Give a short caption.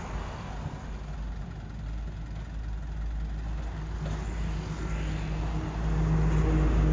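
A diesel truck passing close on the road.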